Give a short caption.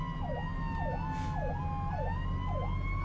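Fire engine sirens heard from inside the cab over the engine's drone.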